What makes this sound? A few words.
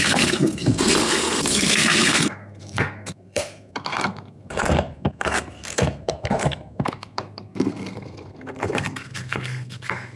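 knife chopping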